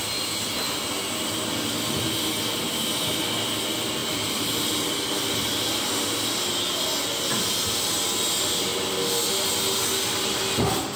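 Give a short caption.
Husqvarna 110-volt electric concrete saw running steadily, with a high whine over an even rushing noise.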